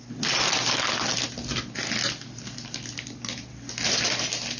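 Clear plastic bag holding plastic model-kit sprues crinkling as it is handled, loudest in the first second, then fainter rustles on and off.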